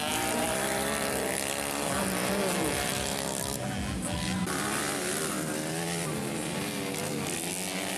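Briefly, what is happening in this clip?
Several motocross dirt bikes racing, their engines revving up and down as they pass, several pitches overlapping.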